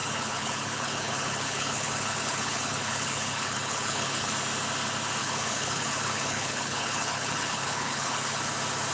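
Heavy diesel engine running steadily at low revs as a truck backs a long multi-axle trailer.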